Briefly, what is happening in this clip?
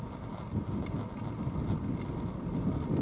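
Wind noise and road rumble on a bicycle's handlebar-mounted GoPro Hero 2 while riding on asphalt.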